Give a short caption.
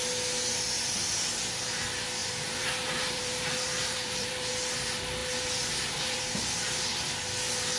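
A vacuum running steadily with a constant whine as its hose is drawn over freshly clipped hair to suck up the cut hair, with a couple of brief louder rushes as the nozzle shifts against the head.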